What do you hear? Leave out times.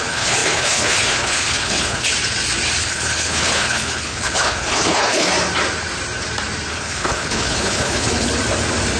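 A commercial gas burner under a large pot of boiling water gives a steady low rumble, with the water churning.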